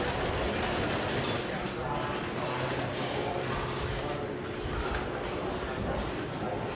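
Roller coaster over-the-shoulder restraints clicking and ratcheting as riders pull them down and lock them, over indistinct chatter of riders in the loading station.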